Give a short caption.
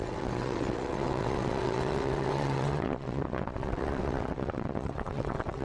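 Yamaha snowmobile engine running under way.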